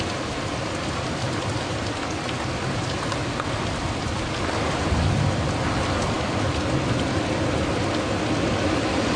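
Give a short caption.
Heavy wind-driven rain and strong wind of a severe thunderstorm: a steady, loud rush of noise.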